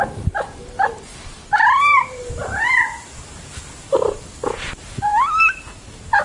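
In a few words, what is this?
kitten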